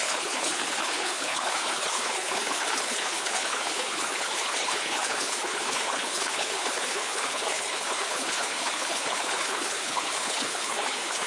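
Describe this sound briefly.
Small stream steadily rushing and splashing as it pours over rocks and leaf litter.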